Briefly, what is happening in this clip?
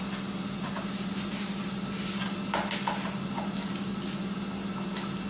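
Chicken gilafi kebabs frying on low heat: a faint sizzle with scattered, irregular pops and crackles of spitting oil, over a steady low hum.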